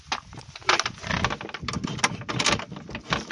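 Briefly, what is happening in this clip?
Rusty metal sliding bolt being worked on an old wooden door: a run of sharp clicks, knocks and rattles of metal against wood.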